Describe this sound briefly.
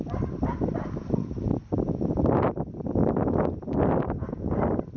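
Wind buffeting the microphone in uneven gusts.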